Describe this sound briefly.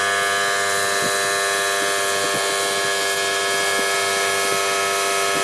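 Air compressor running with a steady hum, with the air hiss of a gravity-feed spray gun as it sprays finish onto wood.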